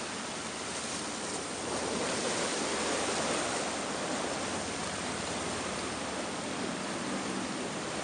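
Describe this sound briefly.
Ocean surf washing over a rocky shoreline.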